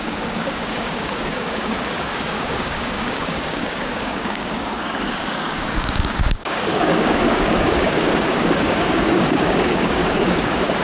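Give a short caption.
Shallow stream of a lake's outflow running over rocks and logs, a steady rush of water.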